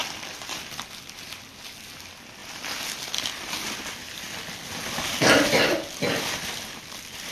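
Bubble wrap crinkling and rustling as hands pull it off a box, with a brief louder sound about five and a half seconds in.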